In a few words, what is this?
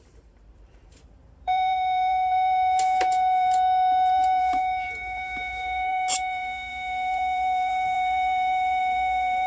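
vehicle warning buzzer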